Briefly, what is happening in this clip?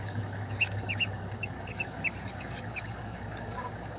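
African wild dogs and their pups twittering in short, high squeaky chirps while the adults feed the pups, over a steady low engine hum.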